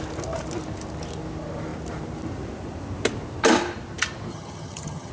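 Stiff roofing felt being unrolled and wrapped around a beehive: light rustling and crinkling, with one loud sharp snap about three and a half seconds in and a smaller click just before and after it.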